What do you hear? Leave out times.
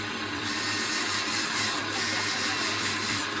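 Motor-driven grinding wheel cutting steel on the teeth of a differential pinion gear, a steady high grinding hiss that holds without a break, part of repairing a broken pinion tooth.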